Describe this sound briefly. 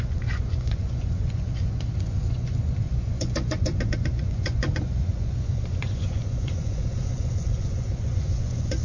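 Big-rig diesel engine idling as a steady low rumble.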